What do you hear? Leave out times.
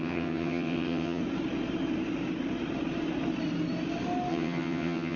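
JCB backhoe loader's diesel engine running steadily under load while the machine digs earth.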